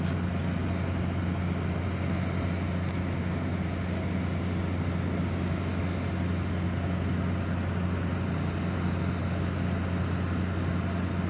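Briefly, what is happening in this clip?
Steady low mechanical hum over a constant wash of noise, unchanging in level and pitch throughout.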